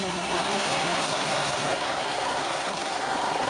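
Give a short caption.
Vibrating truss screed running on fresh concrete.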